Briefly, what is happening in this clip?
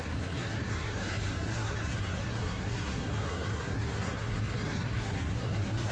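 Long freight train of open coal wagons rolling past as it pulls out of the station: a steady rumble of wheels on rail with scattered clicks over the rail joints, slowly getting louder.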